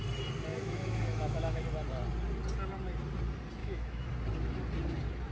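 Busy street-side background: a steady low rumble, with people talking now and then over it.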